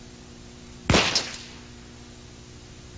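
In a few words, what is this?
revolver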